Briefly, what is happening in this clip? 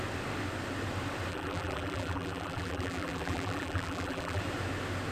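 2020 Toyota Tacoma pickup engine idling, a steady, even low hum.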